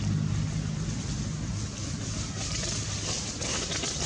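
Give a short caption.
Steady rushing outdoor noise.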